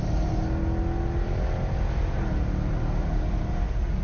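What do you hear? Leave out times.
Dodge Challenger Scat Pack's 6.4-litre HEMI V8, on a fresh Diablo performance tune, accelerating hard.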